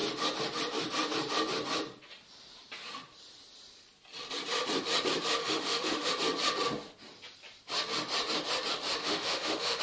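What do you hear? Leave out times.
Ryoba Japanese pull saw cross-cutting a pine 2x4 bench leg with quick, even strokes, in three runs broken by two short pauses. The pitch of the cut is changing, the sign that the saw is close to breaking through the board.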